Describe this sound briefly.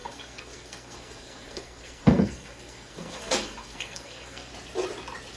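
Tiger nut milk trickling and dripping through a mesh strainer into a stainless steel pot.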